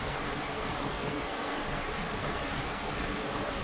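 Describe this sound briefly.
Leather-processing machinery running: a steady mechanical hiss and hum from the roller machine and conveyor carrying the hides.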